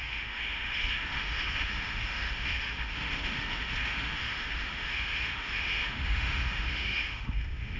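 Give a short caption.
Snowboard sliding over powder snow with a steady hiss, while wind buffets the microphone with a low rumble.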